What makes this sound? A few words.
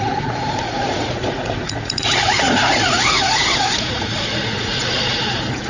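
fishing reel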